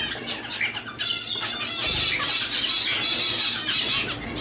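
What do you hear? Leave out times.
Zebra finches bathing in a running pet water fountain: wet wing-fluttering and splashing in bursts, over the trickle of the fountain, with the finches calling throughout.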